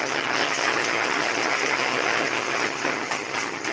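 Crowd applause, a dense patter of many hands clapping that thins slightly near the end, with a steady low hum beneath.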